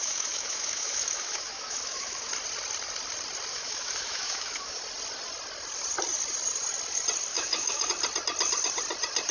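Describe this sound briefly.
Steady crackling hiss of a stick (manual metal arc) welding arc laying weld onto a steel excavator track roller shaft.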